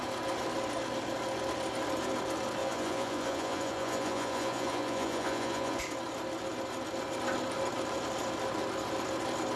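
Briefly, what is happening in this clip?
Drill press running with a Tapmatic tapping head, a steady mechanical whir with a hum as it feeds a tap into a metal block and reverses it out.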